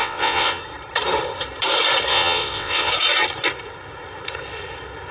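Crushed-stone railway ballast being shovelled and packed under a sleeper: stones clinking and crunching in a series of sharp scrapes and knocks, busiest around the middle, stopping a little over three seconds in.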